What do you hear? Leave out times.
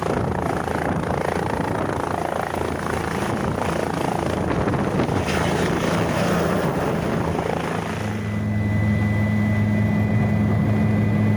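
Helicopter running at the helipad, its rotor and turbine making a loud steady noise.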